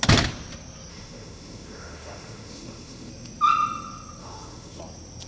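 Federal Signal STH-10 siren coasting down after its alert, a faint low steady drone from the slowly spinning rotor, with insects ticking steadily. A sharp thump comes under half a second in, and a short high tone about three and a half seconds in.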